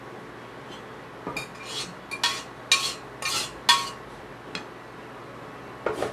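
A metal spoon scraping and clinking against a stainless steel saucepan, several sharp ringing clinks in quick succession, scraping out the last of the melted butter. Near the end, a duller knock as the pan is set down.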